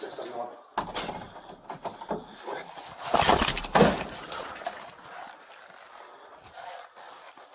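Close rustling and scraping of uniform and gear against a body-worn camera's microphone as the officer moves, with a few sharp knocks. The rustling is loudest about halfway through and then fades.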